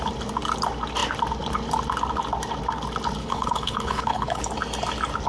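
Keurig coffee maker dispensing a thin stream of water into a ceramic mug during its descaling cycle: irregular small splashes and drips over a low steady hum.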